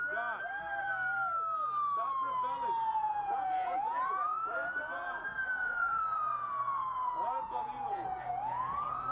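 A siren wailing, its pitch rising over about a second and a half and then falling slowly for about three seconds, the cycle repeating about every four and a half seconds and starting a third rise near the end, over a crowd's shouting voices.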